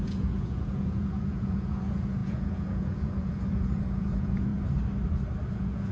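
Passenger train running, heard from inside the carriage: a steady rumble with an even low hum underneath.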